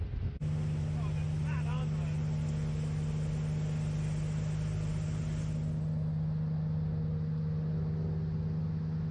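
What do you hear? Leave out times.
Motorboat engine running steadily at towing speed, a low drone over the rush of wind on the microphone and churning wake water.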